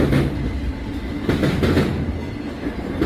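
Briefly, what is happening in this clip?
Norfolk Southern intermodal freight train passing close by: a steady rumble of cars with repeated clacks from the wheels.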